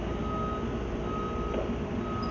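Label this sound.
reversing alarm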